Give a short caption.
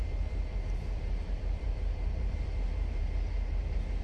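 Double-stack intermodal freight cars rolling past on the rails.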